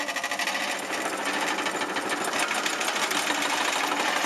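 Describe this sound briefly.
Vibratory compaction bucket on a 0.8 m³ backhoe, vibrating against the soil to compact it, a loud, fast, steady rattling hammer.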